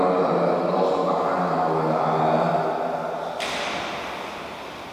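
Voices chanting a cappella, a long phrase of drawn-out notes that slowly fades away, with a hiss joining about midway; a new phrase starts right at the end.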